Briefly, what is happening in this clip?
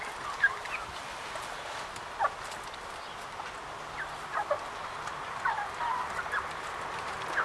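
A flock of brown hens clucking and calling softly now and then while feeding, with scattered sharp taps and clicks of beaks pecking grain off the ground.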